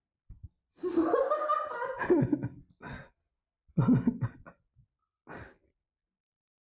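Young men laughing: a long stretch of laughter starting about half a second in, then a few shorter bursts of laughter and breathy voice sounds.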